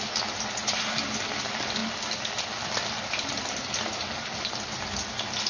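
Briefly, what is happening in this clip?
Marinated chicken pieces deep-frying in hot oil, the oil sizzling steadily with constant small crackles.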